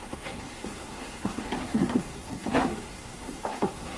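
Irregular footsteps, light knocks and rustling as a person moves about a small room carrying a cardboard box, the loudest knocks about two seconds in and again near three seconds.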